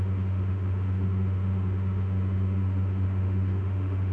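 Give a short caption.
Steady low machine hum, unchanging throughout, with a light hiss above it.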